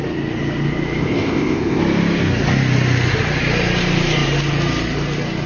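A motor vehicle's engine passing on the street, growing louder to a peak about halfway through and then fading.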